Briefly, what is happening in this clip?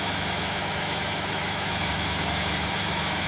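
Challenger II ultralight aircraft's engine and propeller droning steadily in flight, heard from on board with a constant rush of wind.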